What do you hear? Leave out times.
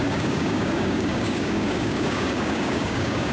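Double-stack intermodal well cars of a long freight train rolling past steadily, their wheels rumbling and clacking over the rail joints.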